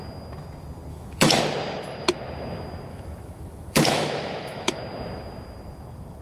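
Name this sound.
rifle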